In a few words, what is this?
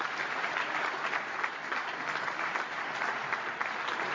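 applause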